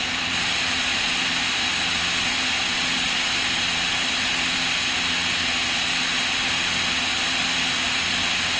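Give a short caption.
Cessna O-2A in cruise, heard from a camera mounted on the wing: the steady drone of its twin push-pull Continental IO-360 piston engines and propellers, mixed with rushing airflow.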